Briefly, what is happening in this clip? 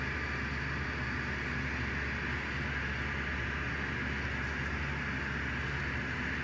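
Steady background hiss over a low hum, with no distinct events: room or recording noise.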